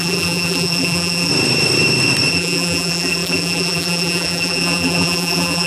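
Steady outdoor background: a continuous high-pitched whine over a low rumble, with a couple of faint clicks midway.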